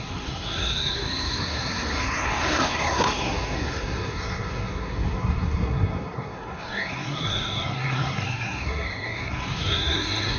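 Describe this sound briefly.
ARRMA Mojave 4S RC truck's brushless electric motor whining in repeated bursts of throttle, the pitch rising steeply each time, about four passes in all, over the hiss of its tyres sliding on asphalt.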